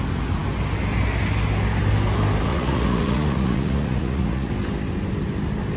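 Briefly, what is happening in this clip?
City road traffic: engines running low and steady, with vehicles passing one after another.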